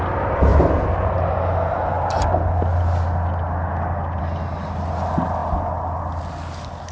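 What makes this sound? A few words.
trolling motor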